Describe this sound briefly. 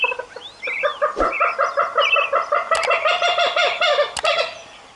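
Common gallinule calling.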